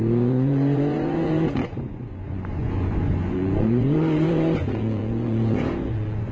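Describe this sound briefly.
BMW i8's 1.5-litre turbocharged three-cylinder engine, heard from inside the cabin, accelerating through the gears: its note climbs in pitch again and again and drops back at each shift.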